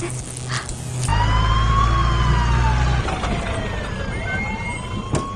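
Ambulance siren wailing, its pitch slowly rising and falling, over a low steady engine drone, after a burst of harsh noise in the first second.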